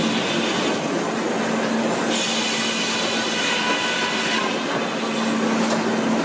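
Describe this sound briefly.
Industrial sawmill machinery running and cutting timber.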